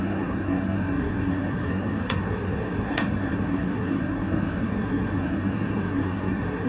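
Steady mechanical hum of a running machine in a small room, with two light clicks just under a second apart about a third of the way in.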